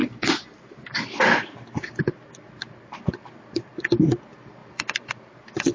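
Hockey trading cards being handled and flipped through by hand: cards slide and flick against each other in short swishes and irregular sharp clicks, with a quick run of clicks near the end.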